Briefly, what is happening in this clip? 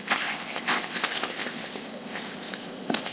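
Sheet of origami paper rustling and being creased by hand as it is folded in half, in a string of short, separate swishes and scratches.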